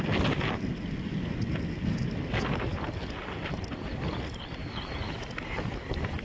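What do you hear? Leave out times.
Wind buffeting the microphone on a moving motorbike, over the rumble of the bike and road.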